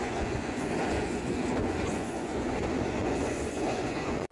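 Steady rumble and rail noise of the moving Green Line Express passenger train, heard from inside the carriage. It cuts off suddenly near the end.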